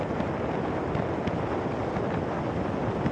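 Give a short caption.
Wind rushing over the microphone of a phone on a moving motorcycle, a steady roar of wind and road noise.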